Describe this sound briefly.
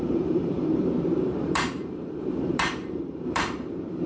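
Ball-peen hammer striking hot 5160 knife steel on an anvil.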